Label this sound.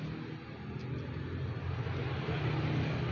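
rumble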